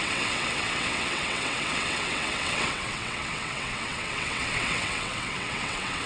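Whitewater river rapids rushing, a steady even hiss of turbulent water.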